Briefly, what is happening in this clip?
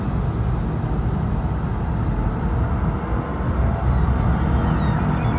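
Diesel freight locomotive's engine running with a steady low rumble, while a car drives past close by.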